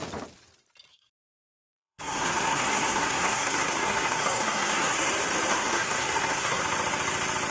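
A brief sound at the start fades out within about a second and a half. After a moment of quiet, a single-cylinder diesel engine runs steadily, driving a compost shredder that is chopping leafy branches, with a fast even engine pulse under a dense mechanical noise.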